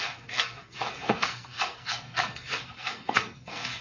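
Wooden spoon stirring and scraping a moist meatball mixture of minced meat and milk-soaked bread in a bowl, in a steady rhythm of about three strokes a second.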